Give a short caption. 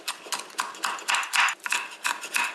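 Chef's knife chopping green onion and green chilies on a wooden cutting board.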